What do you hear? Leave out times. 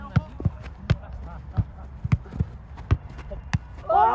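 A football being kept up and passed between players: repeated sharp, irregular thuds of the ball on feet, heads and chests.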